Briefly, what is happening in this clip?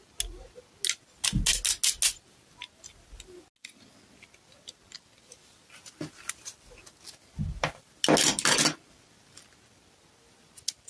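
Hands handling plastic dolls and their snap-on plastic dresses: scattered clicks and taps.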